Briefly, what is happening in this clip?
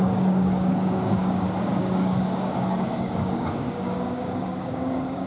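Electric suburban train pulling out of the platform.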